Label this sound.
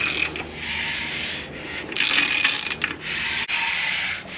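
scraping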